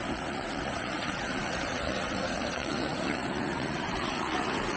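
Mountain valley stream flowing, a steady rush of water.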